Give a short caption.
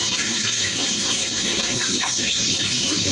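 Aquarium water trickling and bubbling steadily from the tank's sponge filter, with small scattered drips and pops.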